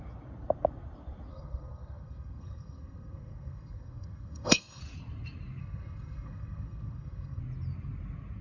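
Golf club striking a teed-up ball on a tee shot: one sharp crack about four and a half seconds in, over a low steady rumble.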